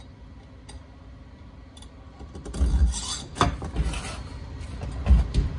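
Aluminium big-bore cylinder and bare Honda Dio AF18 crankcase handled together: rubbing, clicks and dull knocks of metal against metal as the cylinder is set onto the case, starting about two and a half seconds in. The loudest knock comes near the end.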